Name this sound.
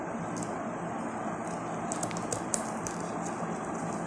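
cardboard box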